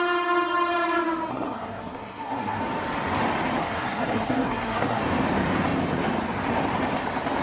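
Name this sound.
passenger train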